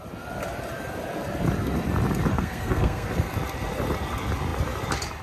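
Dual-motor eCVT e-bike drivetrain running as the rider pedals, a steady whir with a faint whine over road and wind noise.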